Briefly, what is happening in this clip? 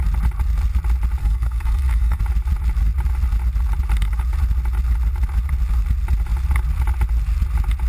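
Mango velomobile rolling along: a steady low rumble from the wheels and the enclosed shell, with frequent small rattles, much of it over cobblestones.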